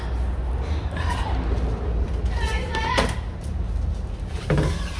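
Children's voices in the background, with a steady low rumble underneath and a single knock a little past halfway.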